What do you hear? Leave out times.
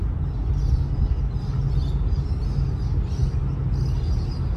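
Distant freight train rumbling low and steady as its locomotives haul it across a steel truss bridge, with birds chirping over it.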